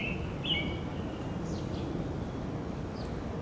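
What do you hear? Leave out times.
American robin singing.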